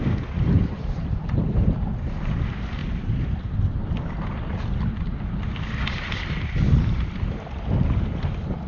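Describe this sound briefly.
Wind buffeting the microphone: a low rumble that swells and dips in gusts.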